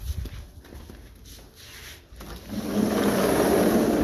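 Footsteps on hard floor, then a sliding glass patio door rolling along its track. The rolling is a loud, steady rush that starts a little past halfway and carries on to the end.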